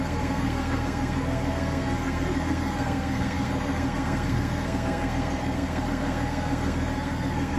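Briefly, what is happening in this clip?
Steady low mechanical hum of a running motor with an even pulsing beat, unchanged throughout.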